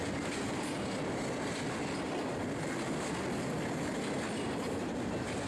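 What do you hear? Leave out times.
Double-stack container train's well cars rolling past close by: a steady, loud rumble of steel wheels on rail with clickety-clack from the wheels crossing rail joints.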